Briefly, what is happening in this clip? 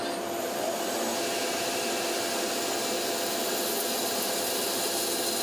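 Miyano BNA-42MSY CNC turning center machining brass parts: a steady hum of spindle and drive motors, with several held tones over a hiss of cutting, and a few sharp clicks of tool and turret movements.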